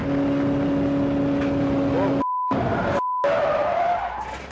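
Spec Racer Ford race-car engine held at steady high revs, then revving higher near the end as the car skids and runs wide off the track, with a low rumble. Two short censor bleeps cut in, about two and a half and three and a quarter seconds in.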